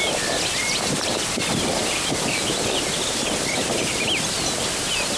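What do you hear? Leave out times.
Small birds chirping and singing, many short calls throughout.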